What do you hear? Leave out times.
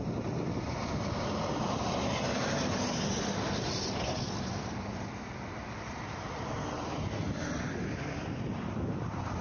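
Wind rushing over the microphone along with road traffic noise, swelling as vehicles pass a couple of times.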